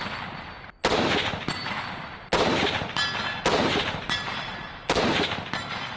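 FN SCAR 17 rifle in 7.62×51mm firing five single aimed shots, about one and a half seconds apart. Each report echoes, and several are followed a fraction of a second later by the faint ping of a steel target being hit at 150 yards.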